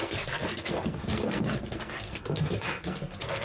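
A pug running about excitedly on a laminate floor: a quick patter and scrabble of paws and claws, with panting and a few short whimpering vocal sounds near the middle.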